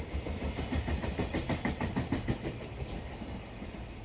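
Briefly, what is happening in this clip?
Container freight train's wagons rolling past.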